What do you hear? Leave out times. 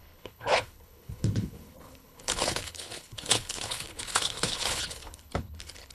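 Plastic shrink wrap being torn and peeled off a cardboard trading-card box, in a run of rips and crinkles.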